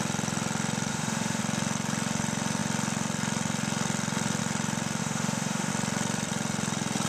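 Old cast-iron Briggs & Stratton single-cylinder four-stroke engine, fitted with a glass head, running steadily with an even, rapid firing beat.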